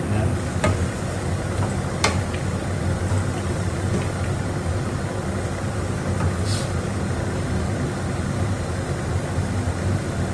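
A wooden spatula stirring food in a nonstick frying pan on a gas hob, with sharp taps about 0.6 and 2 seconds in and a short hiss a little past halfway. Under it all runs a steady low mechanical hum, the loudest sound throughout.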